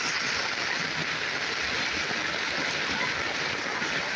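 Heavy rain pouring onto a flooded street, a steady even hiss with no breaks.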